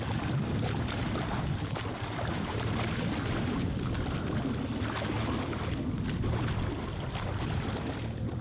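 Open-sea water and wind noise around the escort boat, with a few sharp splashes from two swimmers' front-crawl strokes alongside. A brief pitched shout at the very start.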